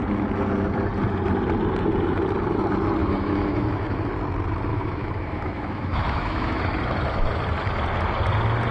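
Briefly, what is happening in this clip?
Model garden railway trains running along the track: a steady, low rumble of wheels on rails and motor hum.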